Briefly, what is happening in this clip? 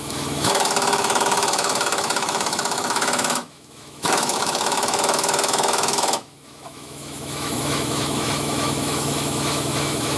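Old Rodac pneumatic air ratchet running on a socket extension, rattling in long runs broken by several short pauses, as it is run back and forth on a rusted fender bolt to break it loose without snapping it.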